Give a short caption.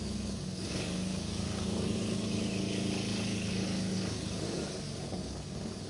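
Small single-cylinder model steam engine running fast and steadily, a busy mechanical hum with a hiss, with a few brief dips in the sound.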